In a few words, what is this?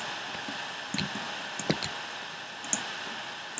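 computer mouse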